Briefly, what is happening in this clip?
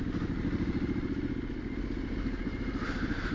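Triumph SS 900 motorcycle engine running on the move, its note rising and falling with the throttle, over a heavy rumble of wind on the microphone.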